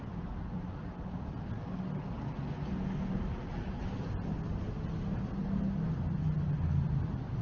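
Low, steady hum of motor traffic engines on the nearby city road, swelling slightly toward the end.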